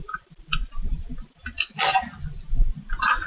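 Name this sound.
computer mouse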